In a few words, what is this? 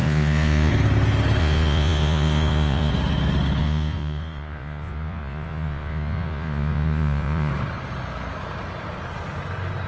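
truck engine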